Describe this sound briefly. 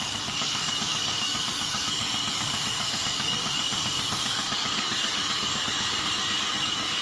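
Sawmill machinery running steadily.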